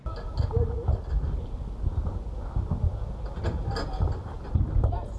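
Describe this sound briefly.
Players' shouts and calls on an outdoor five-a-side pitch, with short sharp knocks of the football being kicked.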